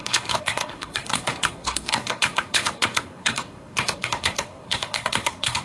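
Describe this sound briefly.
Typing on an E-YOOSO Z737 mechanical TKL keyboard fitted with yellow three-pin linear switches.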